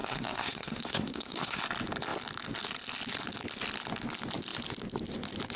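Small clear plastic bead bag crinkling as fingers squeeze and shake it to empty the beads out, a dense crackly rustle that thins out near the end.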